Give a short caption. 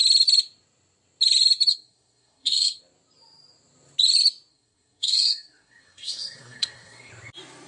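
White-rumped shama (murai batu) singing.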